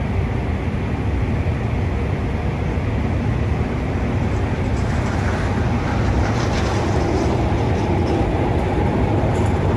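Steady low rumble of outdoor city background noise, with a little extra hiss from about four and a half to eight and a half seconds in.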